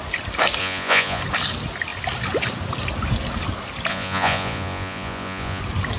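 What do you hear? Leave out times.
Water sloshing low and steady as a man wades through shallow swamp water.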